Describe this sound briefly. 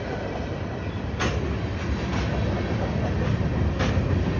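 Freight train of covered hopper cars rolling past at close range: steady rumble and clickety-clack of steel wheels on the rails, with a few sharp clicks.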